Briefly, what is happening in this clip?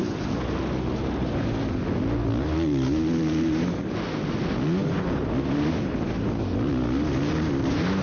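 Motocross bike engine revving hard through a lap, heard from the rider's helmet camera: the pitch climbs as it revs out and drops back again and again as the throttle closes and gears change.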